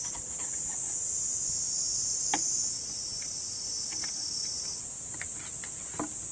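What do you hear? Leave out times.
A steady, high-pitched chorus of insects.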